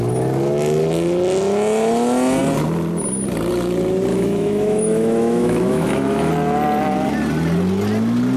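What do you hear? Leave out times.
Lowered, modified sports cars, a widebody BMW M3 and a Porsche Cayman among them, pulling away one after another, their engines revving up in pitch several times as they accelerate off.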